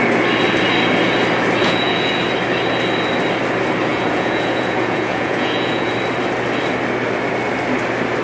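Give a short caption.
Model trains running on the layout's track: a steady rumble of wheels and motors over the rails with a low hum.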